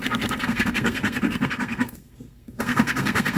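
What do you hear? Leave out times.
A coin scraping the coating off a paper scratch-off lottery ticket in rapid strokes, in bouts with brief pauses.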